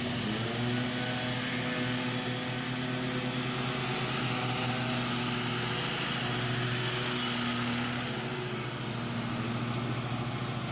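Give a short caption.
Stand-on lawn mower's engine running steadily as it cuts grass, its pitch sagging briefly and coming back up several times.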